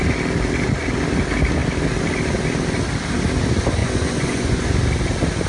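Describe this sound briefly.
Off-road buggy engine running in a steady low rumble while driving over a rough dirt road.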